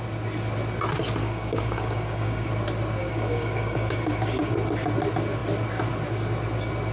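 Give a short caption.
Metal measuring spoons clinking and tapping against a plastic spice jar and a small glass bowl as spice is scooped out and tipped in, with scattered clicks from the jar lid.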